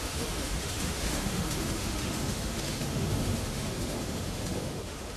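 Steady rain-like hiss over a low rumble, slowly fading out near the end.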